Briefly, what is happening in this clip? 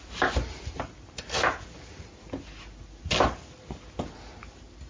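Chef's knife chopping an onion on a wooden cutting board: a few separate, unevenly spaced knocks of the blade against the board.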